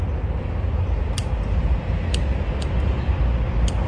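Garden scissors snipping geranium stems and large leaves, three or four sharp snips about a second apart, over a steady low rumble.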